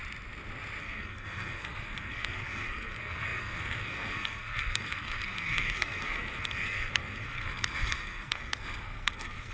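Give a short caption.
Snowboard riding through deep powder snow.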